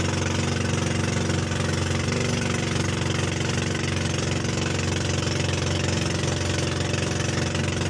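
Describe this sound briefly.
A small wooden motorboat's engine running steadily under way.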